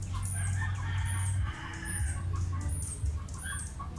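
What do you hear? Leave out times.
Free-range chickens clucking, with a rooster crowing, over a short high chirp that repeats steadily.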